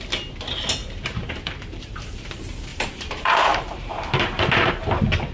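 Televic D-Cerno discussion unit handled on a tabletop as it is picked up and turned over, knocking and scraping against the table. There is a sharp knock about three and a half seconds in, then several softer knocks; faint light clicks come before.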